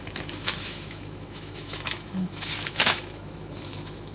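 Hands handling a raw duck, giving a few soft, brief squishes and rustles of wet skin and flesh, the loudest about three seconds in.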